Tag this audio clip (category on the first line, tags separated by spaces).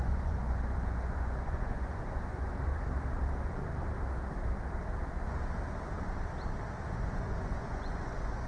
Soundscapes > Nature
alice-holt-forest phenological-recording raspberry-pi meadow natural-soundscape soundscape nature field-recording